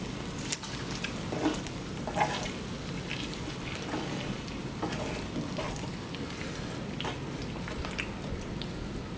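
Pork belly, pork neck and garlic sizzling on a hot griddle, a steady crackle, with scattered clicks and scrapes of chopsticks pushing the meat across the plate.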